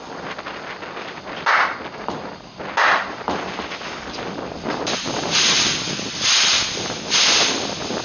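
Outdoor wind noise on the microphone, broken by two sharp knocks about a second and a half apart, then three softer rustling bursts about a second apart.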